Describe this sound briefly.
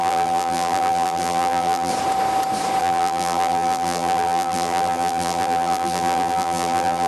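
A Tymi Ustar-102 sheet-fed UV spot coater running in production.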